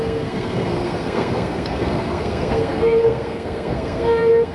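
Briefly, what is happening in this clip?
Metro train noise in an underground station: a steady rumble that grows slowly louder, with brief pitched whines coming and going several times.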